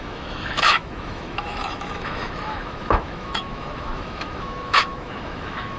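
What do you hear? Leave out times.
Steel brick trowel scraping and scooping mortar on a mortar board and spreading it on bricks, in a few short scrapes, with one sharp knock.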